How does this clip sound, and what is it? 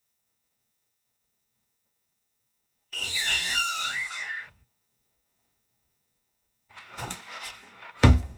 Sound effects > Objects / House appliances
Old.Wooden.Door.Open.and.Close
#00:03 Old wooden door open and close. Recorded with zoom h5 recorder, with XYH-5 microphone capsule, removing some noise with Izotope RX.